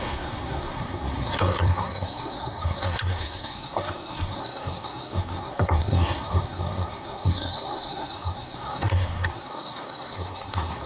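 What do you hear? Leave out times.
A steady high insect trill runs throughout. Over it come scattered clicks, taps and soft knocks from handling garlic cloves, a knife and utensils on a small plate and a wooden table.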